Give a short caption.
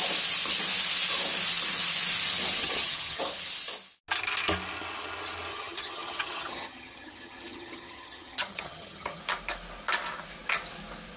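Raw prawns frying in hot oil in a wok.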